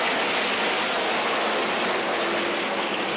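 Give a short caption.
Field of NASCAR race trucks running at speed, a dense blend of many V8 engines with pitches sliding up and down as they brake and accelerate.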